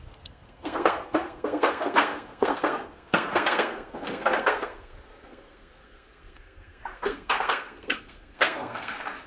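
Clattering and crunching of footsteps over rubble and rusty sheet-metal debris, in two bursts of a few seconds each, with a quieter gap between.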